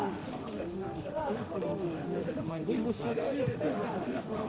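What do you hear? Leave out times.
Several men's voices talking and calling out at once, overlapping chatter with no single clear speaker.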